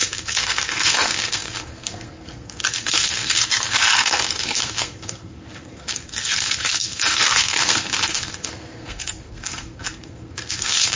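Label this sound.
foil wrapper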